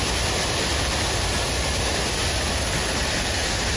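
Fountain water spraying and splashing down in a steady hiss.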